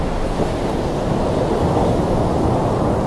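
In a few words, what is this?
sea waves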